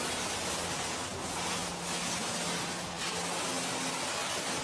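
Paint roller on an extension pole rolling up and down a wall: a hissing rub that swells and dips with each stroke.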